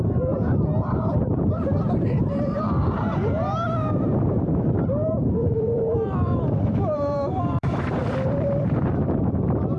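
Roller coaster ride: strong wind rushing over the microphone, with riders screaming and whooping over it. The sound drops out for an instant about seven and a half seconds in.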